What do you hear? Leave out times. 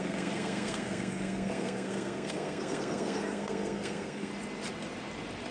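A shovel digging into a sand heap and tipping sand into a steel pan, with a few light knocks, while measuring sand for a concrete mix. A steady low hum runs underneath through most of it.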